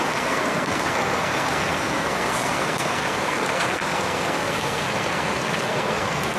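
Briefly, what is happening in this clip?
Steady rushing of a stream flowing nearby, with a few faint clicks scattered through it.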